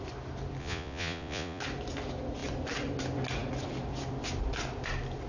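A deck of tarot cards being shuffled by hand: a run of quick card flicks, about four a second, that stops shortly before the end.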